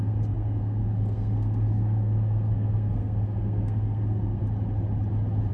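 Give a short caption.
Steady low hum of a car idling, heard inside the cabin, with a couple of faint clicks.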